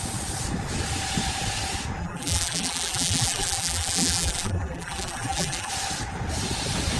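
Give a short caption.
Sandpaper held by hand against a wooden workpiece spinning on a wood lathe, giving a continuous hissing rasp over the lathe's steady running tone.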